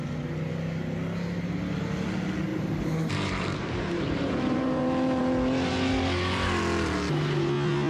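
Drift cars' engines held at high, fairly steady revs as they slide around the track. The engine pitch jumps abruptly about three seconds in and again near the end, where the footage cuts to another car.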